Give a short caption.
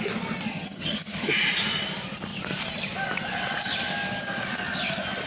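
Rural outdoor ambience.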